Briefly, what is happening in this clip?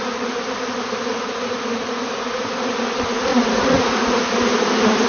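Honeybees buzzing steadily at close range as they crowd a syrup feeder.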